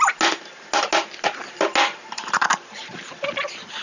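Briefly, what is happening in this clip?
Cleaver chopping through fried chicken on a cutting board: a dozen or so sharp, uneven chops at an irregular pace.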